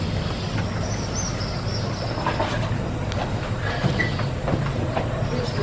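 Footsteps knocking on the wooden planks of a boardwalk, a few scattered knocks, over a steady low rumble.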